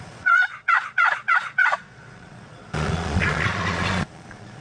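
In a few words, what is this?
turkey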